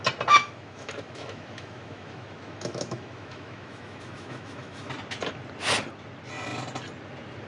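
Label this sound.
hand tools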